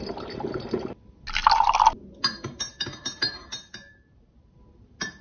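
Brewed coffee streaming from a coffee maker's brew basket into a ceramic mug, then a short pour about one and a half seconds in. A metal spoon then stirs, with a quick run of ringing clinks against the mug, and a few more clinks near the end.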